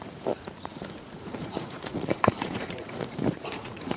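Crickets chirping faintly in a steady, fast pulsing rhythm, with a few soft clicks and rustles.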